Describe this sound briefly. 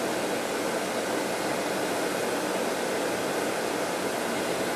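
Steady whirring air-and-motor noise of a bench polishing lathe and its dust-collector hood fan running while a metal ring is held against the spinning buff, loaded with white polishing compound, for a final mirror finish.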